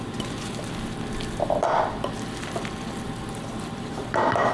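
Wooden spoon stirring moist bread stuffing in a glass bowl, with a few short knocks about two seconds in and again near the end.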